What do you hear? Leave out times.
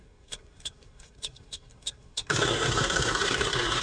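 A row of sharp clicks.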